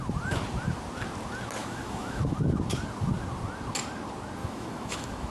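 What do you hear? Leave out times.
An emergency-vehicle siren in a fast yelp.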